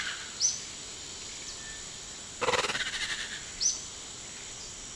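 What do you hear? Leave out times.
Nature ambience.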